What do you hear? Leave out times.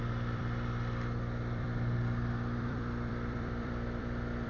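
A 43-year-old Evinrude outboard motor running steadily at speed.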